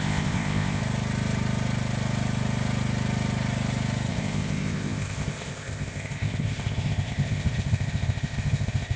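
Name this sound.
excavator engine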